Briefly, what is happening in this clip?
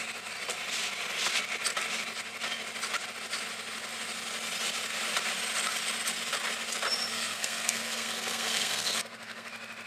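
BR Class 20 diesel locomotive, its English Electric 8SVT engine running as it comes up and passes hauling a train of coaches.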